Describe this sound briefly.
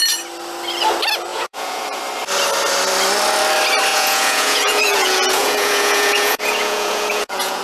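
Truck-mounted crane's engine and hydraulics whining steadily as it lowers a load, the pitch shifting up and down several times, with a few short high squeaks. The sound breaks off abruptly at several points.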